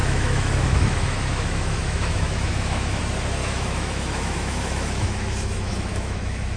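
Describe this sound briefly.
2007 Saturn Sky's 2.4-litre four-cylinder engine idling steadily.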